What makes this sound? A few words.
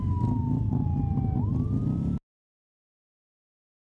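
siren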